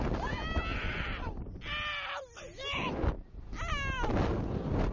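Two women screaming as a slingshot ride flings them into the air: about four long, high-pitched screams that rise and fall, with wind rumbling on the microphone underneath.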